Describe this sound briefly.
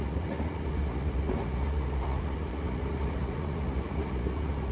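Hankyu electric commuter train running at speed, heard from inside the passenger car: a steady low rumble of wheels and running gear on the track, with a few faint clicks.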